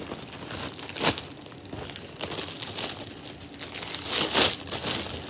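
Plastic packaging bag crinkling and rustling as it is handled and opened, with louder rustles about a second in and near the end.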